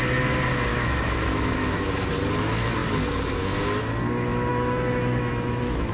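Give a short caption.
Snowmobile engine running steadily under way, heard from on board the moving sled.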